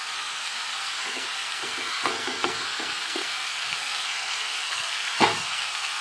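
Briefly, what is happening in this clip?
Chicken pieces frying in a thick spiced masala in a nonstick pan: a steady sizzle.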